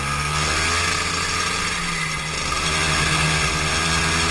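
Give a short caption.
Go-kart engine heard from on board during a race, its pitch climbing as it revs up and falling away again several times as the kart accelerates along straights and slows for corners.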